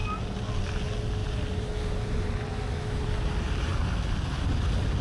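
Steady wind rush on the microphone while riding a motorcycle, with a faint steady hum in the first half.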